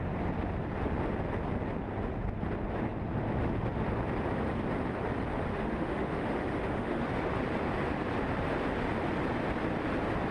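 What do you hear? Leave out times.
Steady, loud driving noise from a vehicle climbing a mountain road: engine, tyre and wind noise blended together.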